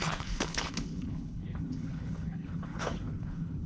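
Footsteps on a gravel and dirt road, faint, irregular steps.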